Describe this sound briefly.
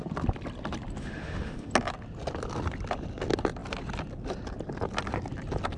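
Kayak paddle strokes splashing in the sea, with many irregular clicks and knocks over a steady wash of water and wind.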